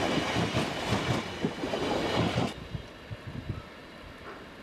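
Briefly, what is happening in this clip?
Freight train wagons passing close by: a loud rumble with a rapid clickety-clack of wheels over the rail joints.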